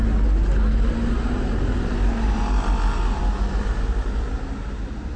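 City street traffic: a low vehicle engine rumble with a steady hum over the noise of the road, growing fainter toward the end.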